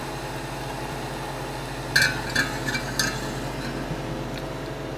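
Kitchenware clinking: a few light, quick clinks about two seconds in, over a steady low hum.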